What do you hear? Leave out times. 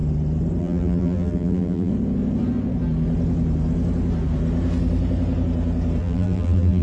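Jeep CJ's 6.0-litre LS LQ9 V8 running steadily at low revs as the truck crawls over rocks.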